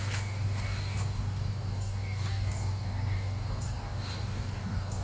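Outdoor ambience: birds chirping here and there in short high calls over a steady low hum.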